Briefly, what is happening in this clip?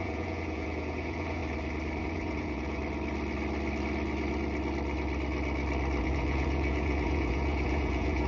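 Chevrolet Camaro ZL1's supercharged V8 idling loud and steady after a cold start, through a newly fitted straight-pipe exhaust with a valved muffler.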